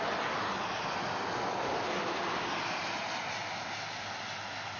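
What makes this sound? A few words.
wind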